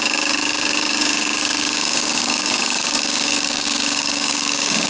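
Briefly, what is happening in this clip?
TVR1A model steam engine running steadily.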